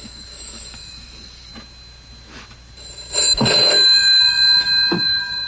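A bell ringing with several steady tones in the film's soundtrack. It starts about halfway through, after a few quiet seconds, and fades toward the end.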